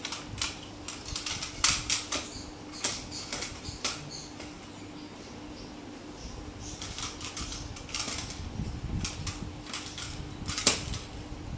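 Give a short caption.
Small plastic cat toy with a ball inside clattering and rattling on a hard marble floor as a kitten bats it around, in irregular clicks and knocks.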